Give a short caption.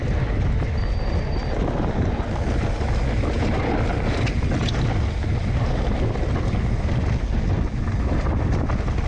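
Heavy, steady wind noise buffeting the microphone, a rough low rush with no clear engine tone.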